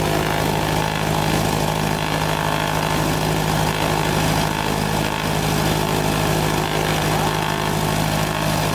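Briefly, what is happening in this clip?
Cessna 172M Skyhawk's four-cylinder Lycoming engine and propeller running steadily at low taxi power.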